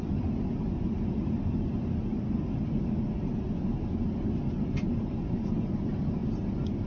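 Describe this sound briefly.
Steady low rumble of road and engine noise inside a moving car's cabin.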